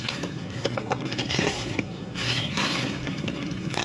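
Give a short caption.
Heads of lettuce being cut off with a knife and set into a plastic crate: rustling and crunching leaves with scattered sharp clicks and knocks, over a faint steady low hum.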